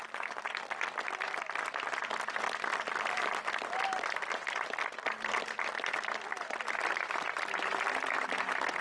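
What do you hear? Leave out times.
A crowd of guests clapping in sustained applause, dense and uneven.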